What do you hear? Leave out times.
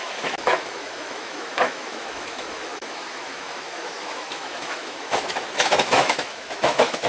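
Stones clacking and clattering against one another as they are gathered and loaded into a wheelbarrow.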